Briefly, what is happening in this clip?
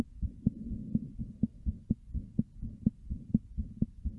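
A person's heartbeat recorded close up.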